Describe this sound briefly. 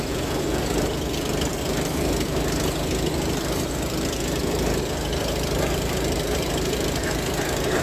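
A light aircraft's engine and propeller running steadily at low power while the plane taxis.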